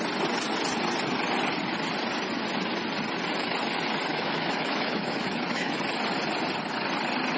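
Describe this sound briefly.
A steady engine drone that runs on evenly without pauses or changes in pitch.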